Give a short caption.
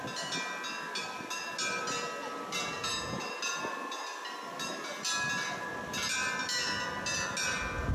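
Metal bells struck over and over at an uneven pace, their ringing tones overlapping into a continuous clangor.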